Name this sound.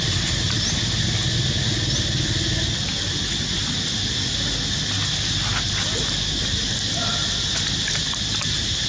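insects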